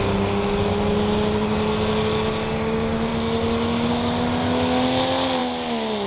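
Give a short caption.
Diesel pickup truck engine at full throttle pulling a sled.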